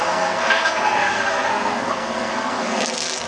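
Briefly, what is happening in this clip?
Race car engines running hard, their note rising and falling as the cars go through the corners.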